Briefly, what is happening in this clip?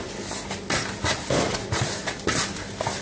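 Gloved hands kneading homemade flour, salt and oil play dough in a plastic bowl.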